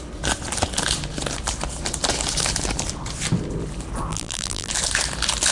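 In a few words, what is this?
foil wrapper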